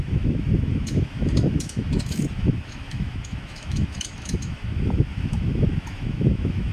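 Hand tools and bicycle parts being worked: scattered small metallic clicks and clinks, bunched in two spells, over continual low rubbing and knocking.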